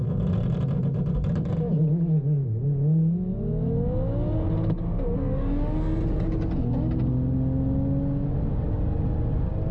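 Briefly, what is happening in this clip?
Toyota A90 Supra's turbocharged engine heard from inside the cabin.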